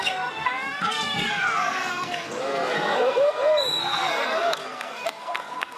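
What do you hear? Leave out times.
Gym crowd and players shouting during a basketball game, with the ball bouncing on the hardwood court.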